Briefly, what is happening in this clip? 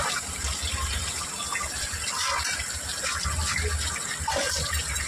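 Flat metal spatula stirring a thick, simmering potato-and-carrot curry in an iron kadhai: wet sloshing and squelching of the gravy, with scattered clinks and scrapes of the spatula against the pan.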